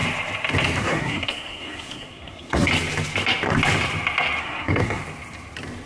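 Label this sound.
sound object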